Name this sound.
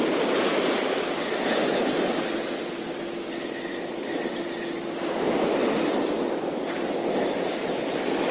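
ocean surf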